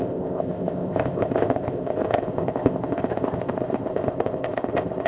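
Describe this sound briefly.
Steady, muffled mechanical drone heard underwater, with scattered faint clicks and bubbling from the diving helmets.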